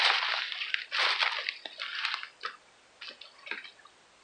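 Footsteps crunching through dry fallen leaves, roughly one step a second, louder in the first half and fainter after.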